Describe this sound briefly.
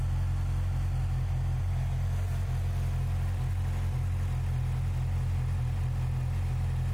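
2020 Yamaha YZF-R6's inline-four engine idling steadily.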